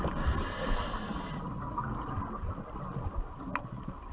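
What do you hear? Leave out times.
Scuba diver breathing through a regulator underwater.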